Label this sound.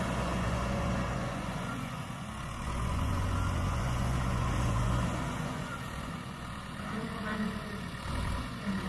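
backhoe loader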